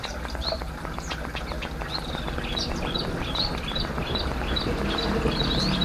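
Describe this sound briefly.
Water trickling and splashing from bamboo fountain spouts into a bowl and onto rocks.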